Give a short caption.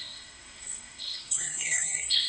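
Small birds chirping and twittering, quick high notes in clusters with short lulls between.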